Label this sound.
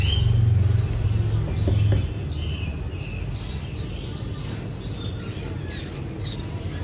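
nestling bird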